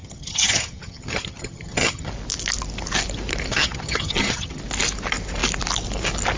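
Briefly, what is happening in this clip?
Close-miked ASMR eating: repeated crisp crunching bites and chewing.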